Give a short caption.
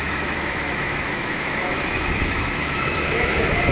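Steady running noise of machine-shop machinery.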